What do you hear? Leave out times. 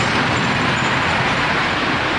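Road traffic on a town street.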